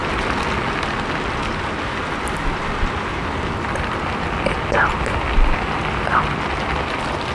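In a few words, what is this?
whisper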